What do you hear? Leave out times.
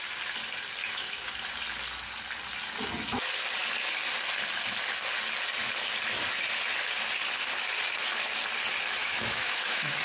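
Chicken pieces frying in hot oil in a non-stick frying pan.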